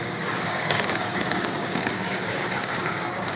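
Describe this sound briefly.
LGB 2030E G-scale model electric locomotive running on its track.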